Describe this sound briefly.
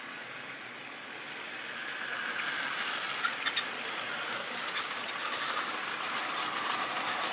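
Model railway freight train running on the track, its small wheels rattling steadily over the rails.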